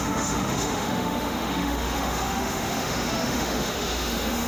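EH500 electric locomotive hauling a freight train as it approaches: a steady low rumble of the train running, with a faint, slowly falling tone. Three short high chirps sound in the first second.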